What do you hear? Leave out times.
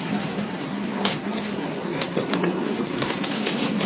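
Scattered crinkling and rustling of a black plastic packing bag being pulled from a cardboard box and handled, with a few light knocks of handling. A faint steady low hum runs underneath.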